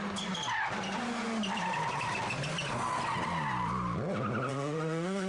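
Citroën C3 Rally2 rally car slowing for a hairpin, its engine revs falling and wavering with a few sharp pops, then accelerating out of the corner from about four seconds in, revs rising steadily. Tyre noise runs under the engine.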